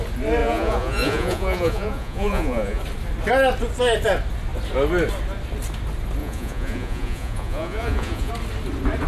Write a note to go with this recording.
09.09.2008 9:15, vor marktöffnung, wagen (trockenfrüchte und nüsse) wird von arbeitern in position geschoben. wasser läuft in kanal. before market opening, workers move stand in right position (fruits & nuts). water flows in gully.